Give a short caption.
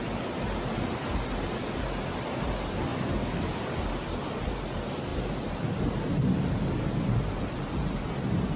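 Steady rushing roar of a muddy flash-flood torrent pouring down a street in torrential rain.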